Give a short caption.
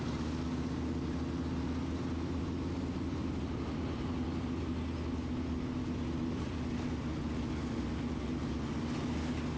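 Limited modified race car's fresh V8 engine, heard from inside the cockpit, running at a steady moderate speed with no hard revving, as when circling at caution pace.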